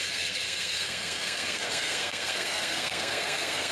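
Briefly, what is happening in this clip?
Battery-powered Trackmaster toy train engines running on plastic track: a steady whirring of small motors and gears.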